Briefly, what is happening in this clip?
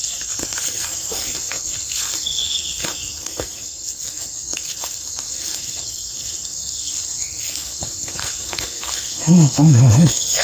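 Steady high-pitched insect chorus.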